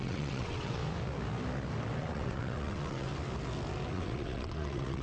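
A pack of motocross bikes racing past, many engines running together at once.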